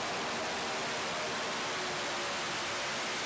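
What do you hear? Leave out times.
Multi-engine modified pulling tractor under full throttle, dragging the weight-transfer sled, with a loud, continuous engine blare.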